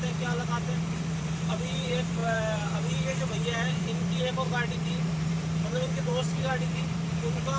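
Goods truck engine running with a steady low drone, heard from inside the cab as the truck drives, under a man talking in Hindi.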